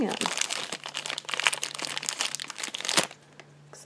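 Plastic blind-bag wrapper crinkling and crackling as it is pulled open by hand and a mini vinyl figure is taken out. The crinkling stops abruptly about three seconds in.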